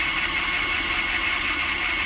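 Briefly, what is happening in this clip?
A motor running steadily, a continuous even drone with a strong high whine in it.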